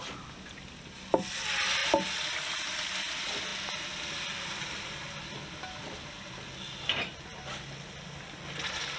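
Masala sizzling as it fries in a pan while being stirred. The sizzle swells about a second in and slowly eases off, with two sharp ringing clinks early on and a few fainter ones later.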